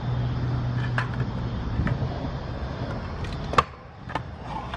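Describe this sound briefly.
Stunt scooter wheels rolling over concrete skatepark surfaces, with sharp clacks now and then as the scooter lands and strikes ledges.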